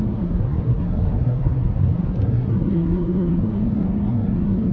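Car cruising at highway speed, heard from inside the cabin: a steady engine drone under tyre and road noise. The engine note wavers briefly about a second in, then settles back to a steady hum.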